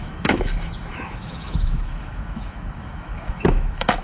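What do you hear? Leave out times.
Pieces of maple firewood knocking against each other and the chopping block as split wood is moved and a new round is set up for splitting: a few sharp wooden knocks.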